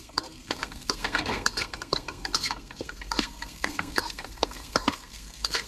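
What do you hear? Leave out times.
Fried rice being stirred and tossed in a hot wok: a spatula repeatedly scrapes the pan while the rice and oil sizzle.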